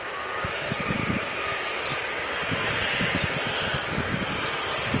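Airbus A321's jet engines running at low power as it taxis, a steady distant rush, with gusts of wind buffeting the microphone in irregular low thumps.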